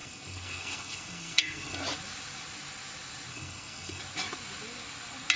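Stirring in a large metal stockpot on a lit gas burner: the burner hisses steadily, and a utensil strikes the pot with a sharp metal clink about one and a half seconds in and again near the end.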